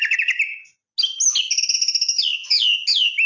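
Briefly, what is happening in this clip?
A male white-rumped shama sings loudly in a long run of varied whistled and chattering phrases with short pauses between them.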